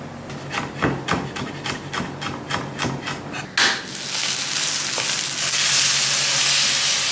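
A quick run of knocks, about four a second. About three and a half seconds in, a portable gas stove's igniter clicks once, and then chicken pieces in a grill pan sizzle steadily, growing a little louder.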